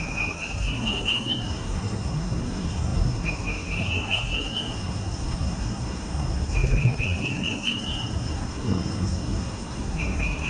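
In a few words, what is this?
bird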